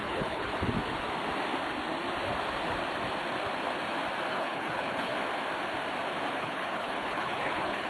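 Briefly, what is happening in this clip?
The Azusa River, a shallow mountain river, flowing with a steady rush of water.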